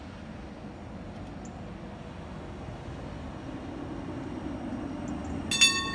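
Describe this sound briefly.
Class 399 tram-train approaching and running past.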